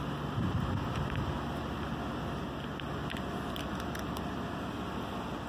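Steady background room noise, like a fan or air conditioner running, with a few faint, short clicks scattered through it.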